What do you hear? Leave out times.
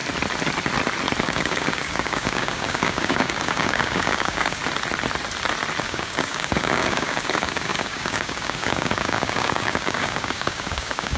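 Typhoon rain falling on wet pavement: a steady hiss of countless small drops splashing into standing water.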